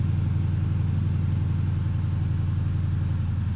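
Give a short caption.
Warmed-up twin-turbo 6.2-litre V8 of a Ford F-150 Harley-Davidson idling steadily, heard inside the cab.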